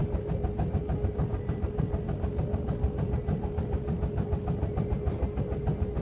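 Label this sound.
treadmill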